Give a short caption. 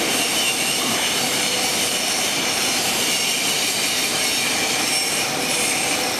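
Welding column-and-boom manipulator's drive motors and gearing running, a steady mechanical noise with a high-pitched whine and squeal that shifts in level a few times.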